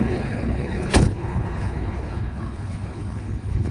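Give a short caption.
A motor vehicle engine idling, a steady low rumble throughout.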